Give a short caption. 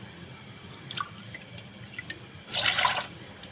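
Water poured from a glass measuring cup into a stainless steel saucepan.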